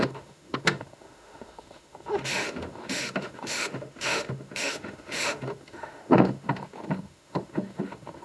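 Hand-tool work on a Pontiac Fiero's centre console and gear-shift mechanism during disassembly: a few sharp clicks, then six rhythmic rasping strokes about half a second apart, then a loud knock and more scattered clicks and taps.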